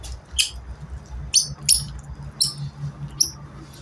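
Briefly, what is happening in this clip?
A cat chewing a chunk of raw steak, making about half a dozen sharp, wet clicks of teeth and tongue at scattered moments.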